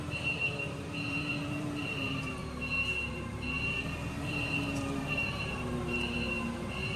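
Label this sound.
forklift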